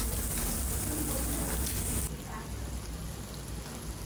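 A loud steady hiss that cuts off abruptly a little over two seconds in, followed by quieter sizzling with light crackles from thin slices of meat cooking on a cast-iron grill pan.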